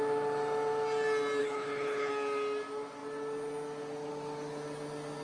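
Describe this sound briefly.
DeWalt DW735 thickness planer switched on.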